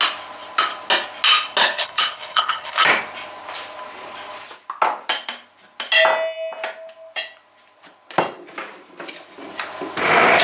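A metal spoon taps and scrapes again and again against a small steel pan, knocking melted chocolate out into a mixing beaker, with a few scattered clinks and a short ringing note after it. About ten seconds in, a Zepter hand mixer starts running.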